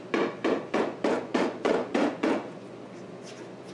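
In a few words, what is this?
mallet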